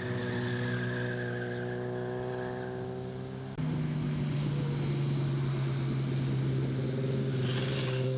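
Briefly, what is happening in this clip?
Motorcycle engines, several bikes in turn, riding through a tight bend. The engine note falls as a bike slows into the corner and climbs through quick gear changes as it pulls away. The sound switches abruptly from one bike to the next a few times.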